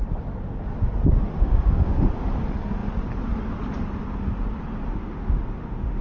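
A car passing along a street, its tyre noise swelling and fading over a few seconds. Wind buffets the microphone with two low thumps about a second and two seconds in.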